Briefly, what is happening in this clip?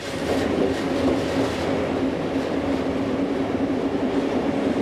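Electric train running along the track, heard from on board.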